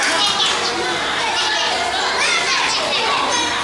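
A crowd of schoolchildren's voices: many high-pitched calls, shouts and chatter overlapping at once.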